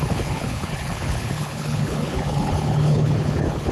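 Small motorboat's motor running steadily at speed, a low even drone, with wind and water rushing past.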